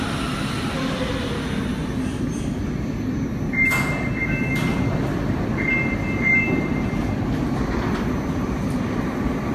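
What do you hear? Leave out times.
Rubber-tyred Sapporo subway train (Namboku Line) running slowly into the platform and coming to a stop, with a steady low rumble.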